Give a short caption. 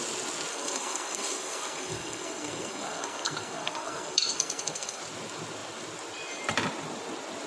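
Beef, onions and chillies sizzling gently in a frying pan while a silicone spatula stirs them.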